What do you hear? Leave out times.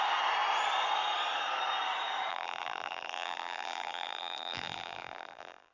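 Large crowd cheering and whistling, the noise slowly dying away under many short, sharp whistles.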